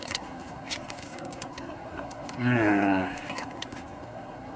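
Small crackling clicks of a chocolate bar's plastic wrapper being torn open and handled. About three seconds in comes a short hummed 'mm' from the taster.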